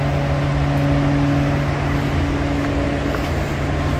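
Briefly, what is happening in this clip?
Steady low mechanical hum with a few fainter steady tones above it, unchanging for the whole stretch.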